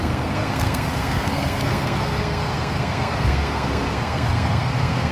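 Steady low outdoor rumble with a faint hiss, holding at an even level throughout.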